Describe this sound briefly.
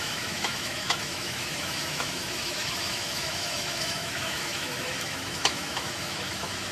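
Pork chunks sizzling in a frying pan as a wooden spatula stirs and turns them.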